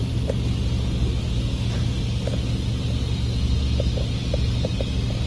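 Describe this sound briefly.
Laserwash G5 touchless car wash spraying water and soap over the car, heard from inside the cabin as a hiss over a steady low hum.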